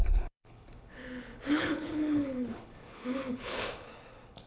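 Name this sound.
woman's breathing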